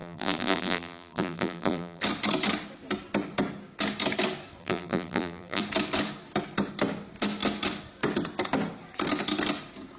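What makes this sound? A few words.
percussion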